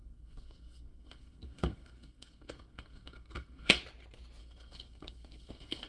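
Cardboard album box and its packaging being handled and opened: crinkling and rustling with small clicks and taps, and a sharp knock about three and a half seconds in.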